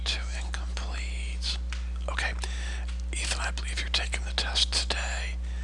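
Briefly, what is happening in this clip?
Scattered soft clicks and short rustles from a computer mouse and pen tool being worked at a desk, over a steady low electrical hum.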